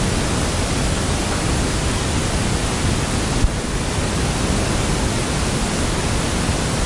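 Steady, even hiss, with one brief low thump about three and a half seconds in.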